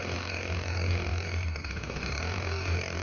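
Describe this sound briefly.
Briggs & Stratton flathead single-cylinder engine of a limited modified dirt kart running hard at racing speed, its pitch falling and rising again and again as the kart goes through the turns and down the straights.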